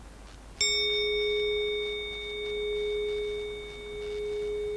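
A single bell-like metal tone struck once about a second in, then ringing on as one steady low note that swells and fades in slow waves, its higher overtones dying away first.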